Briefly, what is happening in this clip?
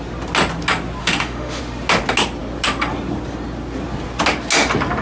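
Air hockey rally: the puck and plastic mallets clacking sharply against each other and the table rails, over a dozen hits at an irregular pace, with a steady low hum from the table's air blower underneath.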